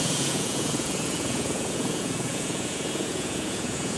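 Air-ambulance helicopter running on the helipad: a steady turbine and rotor noise.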